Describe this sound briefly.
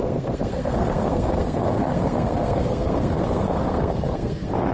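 Motorcycle engine running while riding along a paved road, with wind rushing over the microphone.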